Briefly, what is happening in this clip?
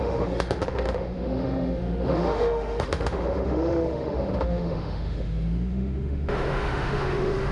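Infiniti G35 coupe's twin-turbo VQ35DE V6 revving up and down as the car slides sideways.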